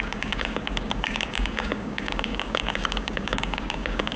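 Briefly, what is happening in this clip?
Fast continuous typing on a Bakeneko65 CNC aluminium-case 65% mechanical keyboard with JWICK Black switches and Earl Grey keycaps.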